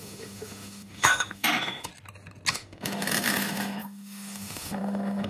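Sausages sizzling in a non-stick frying pan, with several sharp clinks and knocks as they are turned, over a steady low hum.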